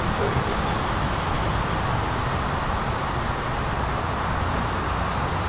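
Steady outdoor background noise with a low rumble, like distant traffic, and no distinct events.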